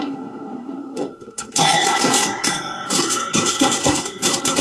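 1969 Gottlieb Airport electromechanical pinball machine in play: a few scattered clicks, then about two seconds in, bursts of rapid relay and score-reel clicking with chime bells ringing over them as points score.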